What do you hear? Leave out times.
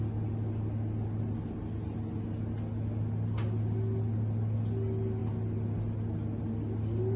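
Inside a moving Scania K230UB bus: a loud, steady, low hum from its unusually loud radiator fan, over the five-cylinder diesel engine, swelling a few times with short squeals on top.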